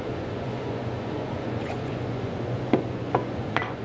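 Steady café background noise with a low hum, broken by three light, sharp knocks near the end.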